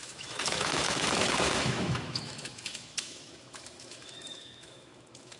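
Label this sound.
dog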